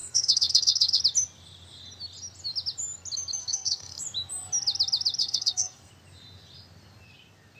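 A songbird singing: two fast trills of repeated down-slurred high notes, about eight a second, with scattered chirps between them.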